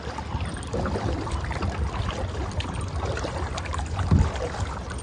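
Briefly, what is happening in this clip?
Kayak paddling: the paddle dips and splashes, and water trickles and drips off the blades.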